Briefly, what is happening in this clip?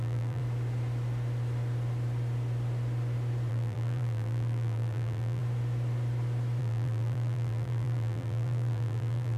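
A steady low hum with a faint hiss over it, unchanging throughout: room tone.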